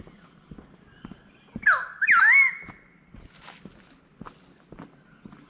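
Footsteps of a walker, about two a second, with a loud two-note bird squawk about one and a half seconds in: the first note sweeps sharply down, the second hooks up and down.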